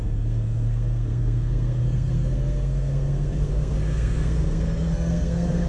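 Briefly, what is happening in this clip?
1989 Chevrolet Chevette 1.6 SL's four-cylinder engine heard from inside the cabin on the move.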